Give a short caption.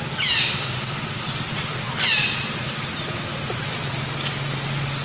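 Birds calling.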